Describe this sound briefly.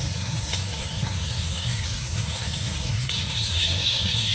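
Steady outdoor background noise.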